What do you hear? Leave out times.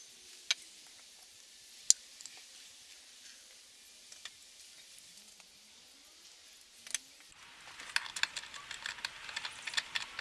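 Small metal clicks and clinks of hand work with metal parts: a circlip being worked with circlip pliers on the shaft of a trimmer engine's aluminium cover.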